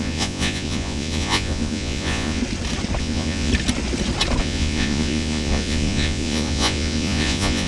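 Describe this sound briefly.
Wind buffeting the microphone in a steady low rumble, with scattered sharp clicks and crunches throughout.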